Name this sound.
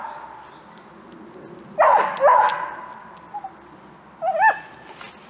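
dog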